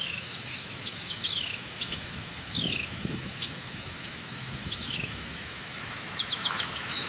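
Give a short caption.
Countryside ambience: a steady high-pitched insect chorus.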